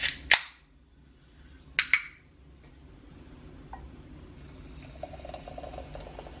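A can of sparkling water cracked open with a sharp snap and short hiss, a second sharp click about two seconds in, then the sparkling water poured into a stemmed wine glass, filling and fizzing from about five seconds in.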